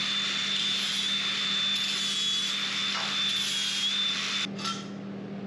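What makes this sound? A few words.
chop saw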